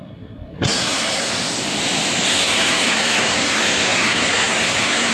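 Waterfall in full flood: a loud, steady rush of falling water that comes in abruptly with a click about a second in.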